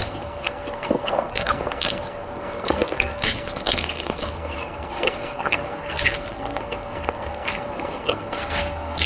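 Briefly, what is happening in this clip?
Biting and chewing food, with many sharp crunches at irregular intervals, as fried chicken and palabok noodles are eaten.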